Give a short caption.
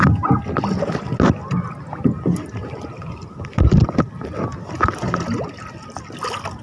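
Water splashing and dripping at the side of a small boat, with several sharp knocks, as a longline is hauled in by hand.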